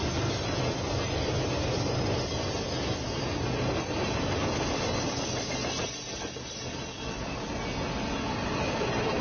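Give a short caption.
Mixed freight cars (boxcars, covered hoppers, tank cars) rolling past close by.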